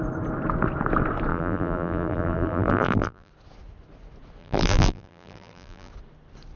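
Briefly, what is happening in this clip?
Passing road traffic.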